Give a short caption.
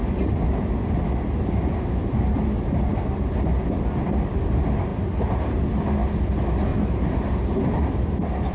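Steady low rumble of a moving passenger train heard from inside the carriage.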